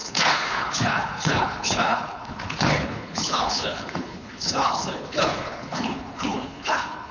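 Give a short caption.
Voices talking over repeated thuds of dancers' feet stomping and landing on a wooden dance floor in a large, echoing hall.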